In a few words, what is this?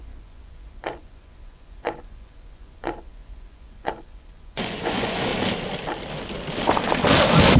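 clock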